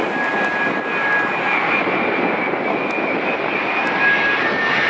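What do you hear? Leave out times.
Jet airliner engines on landing approach, a loud roar with a high whine over it that grows louder as the plane comes closer.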